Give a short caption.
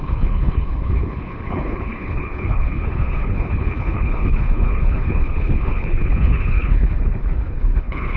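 Hero Splendor 100 cc single-cylinder four-stroke motorcycle under way, the engine running with a steady low rumble of wind and road noise on a helmet-mounted microphone.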